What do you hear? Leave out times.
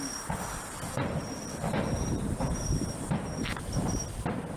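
Aerial firework shells bursting: about ten sharp bangs at irregular intervals, with low rumbling booms between them.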